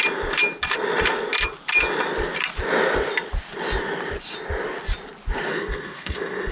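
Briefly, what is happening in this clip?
A person breathing hard in a steady rhythm, with bursts of sharp clicks and rattles from gear and steady low thumps.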